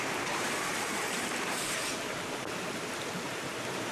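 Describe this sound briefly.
River water running steadily over stones.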